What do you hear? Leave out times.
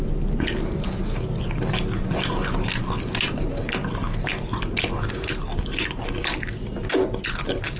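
Close-up sounds of eating mutton curry and rice by hand: chewing and wet mouth clicks, with fingers working through the gravy on the plate. The clicks come thick and fast.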